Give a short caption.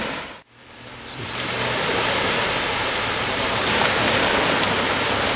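Steady rushing noise of sea surf and wind.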